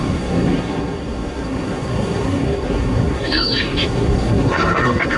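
Steady rush of wind, then from about three and a half seconds in young gulls calling, growing louder and more crowded near the end as they squabble and flap over food.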